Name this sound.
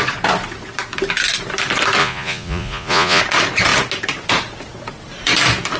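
plastic bag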